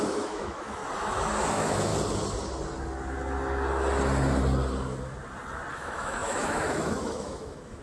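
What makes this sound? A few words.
passing traffic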